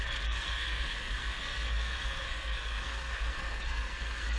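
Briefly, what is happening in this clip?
Go-kart engine heard from onboard, running hard over a heavy low rumble.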